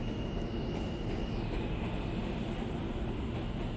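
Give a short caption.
New York City subway train running along a station platform, a loud, steady rumble of steel wheels on rail.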